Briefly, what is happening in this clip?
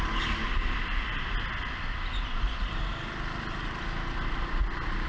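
Go-kart driven at speed, its motor note rising and falling through the lap over a loud, steady low rumble.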